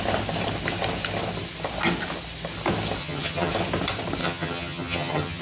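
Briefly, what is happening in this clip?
Spatula stirring a thick cheese sauce in a pot, cheddar cheese spread being melted into a white sauce, with wet scraping and clicking strokes.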